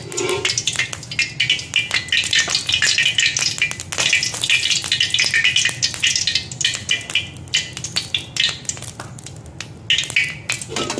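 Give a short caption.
Metal spatula scraping and tapping around a steel wok as cooking oil heats in it, with a light crackling sizzle, many quick clicks and scrapes throughout.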